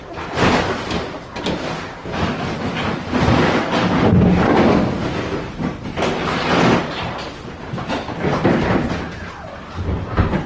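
Australian Shepherd puppies shuffling in wood-shavings bedding and eating at a tray of dry food, making repeated rustling and scraping sounds, with one sharp knock about three and a half seconds in.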